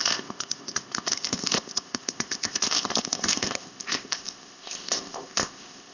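Typing on a computer keyboard: a quick, irregular run of key clicks, ending with one harder key press near the end.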